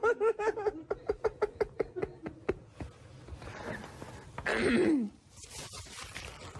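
A man in a fit of giggling: a rapid run of short, high-pitched pulses, about seven a second, for some three seconds, then a squealing wheeze that falls in pitch about four and a half seconds in.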